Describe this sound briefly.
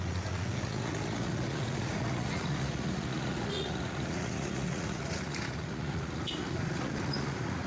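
Road traffic: motorcycle and car engines running as they cross, over a steady low engine hum.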